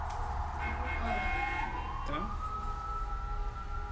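A high whining tone rises in pitch over about a second, starting about a second in, then holds steady, over a low steady hum.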